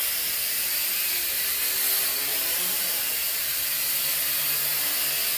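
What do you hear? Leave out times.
J Perkins Twister toy quadcopter's four small electric motors and propellers whining in flight, the pitch wavering up and down as the throttle changes.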